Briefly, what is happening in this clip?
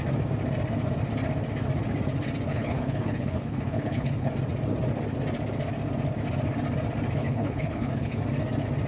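Marine diesel engine running steadily, a constant low drone with no change in pace.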